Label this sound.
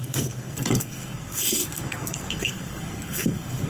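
hammer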